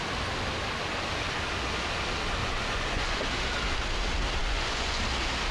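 Steady rushing noise of Furepe Falls, water spilling down a rock cliff face. A few short low rumbles of wind buffet the microphone in the second half.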